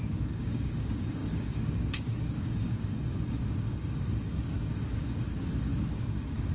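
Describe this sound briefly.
Steady low cabin drone of an ATR 42-600's twin PW127 turboprops and propellers, heard from inside the cabin during the descent to land. A few faint ticks sit over it.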